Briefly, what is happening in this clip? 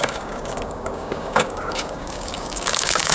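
Whole tandoor-roasted lamb being carved with a knife and pulled apart by hand on a wooden board: wet tearing and crisp crackling of the roasted skin, meat and rib bones.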